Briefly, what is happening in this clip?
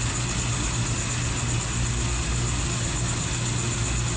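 A steady low mechanical hum from a running machine, with a steady high hiss over it.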